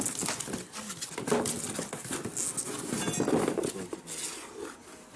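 Cardboard box scraping and rustling as an electric burnishing machine is unpacked and lifted out, with scattered knocks and clinks of the tool and its cord against the box.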